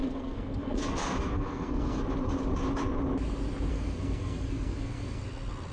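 Bicycle being ridden over a rough track: a steady rumble of tyres and drivetrain, with a burst of rattling clicks from about half a second in to past the middle.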